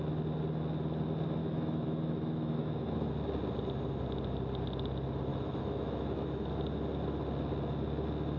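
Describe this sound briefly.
A Van's RV light aircraft's piston engine and propeller drone steadily in formation cruise, with rushing airflow noise.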